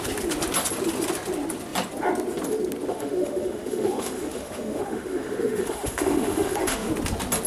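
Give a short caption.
Domestic pigeons cooing continuously in a low, rolling murmur, with sharp clicks now and then.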